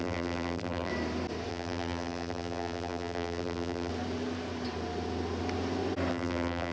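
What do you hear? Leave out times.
Forestry forwarder's diesel engine running steadily as the tracked machine drives, with a wavering hydraulic whine over it and small metallic clinks from the track chains on its bogie wheels.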